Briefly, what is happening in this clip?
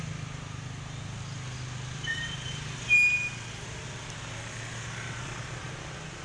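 Road traffic engines running.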